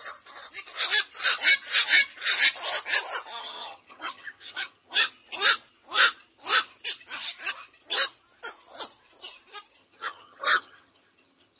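Black-crowned night heron nestlings giving harsh, rasping calls, crowded together for the first few seconds and then spaced about two a second, stopping about a second before the end.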